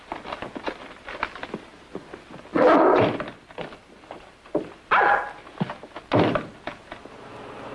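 A dog barking three times, the first call the loudest, after a run of light knocks and clicks.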